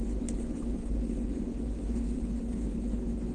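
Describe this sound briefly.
Jet airliner's engines and cabin heard from inside while it taxis on the runway: a steady low rumble with a constant hum.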